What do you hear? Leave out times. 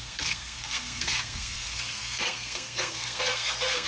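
Chopped dove meat sizzling in a cast-iron skillet while a slotted metal spatula stirs and scrapes it around the pan.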